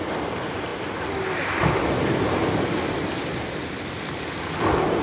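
Small sea waves breaking on a pebble beach and washing over the stones, with two louder breaks about one and a half and four and a half seconds in.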